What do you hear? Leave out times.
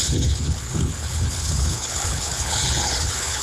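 Shetland sheep bleating faintly a few times, over a steady low rumble of wind on the microphone.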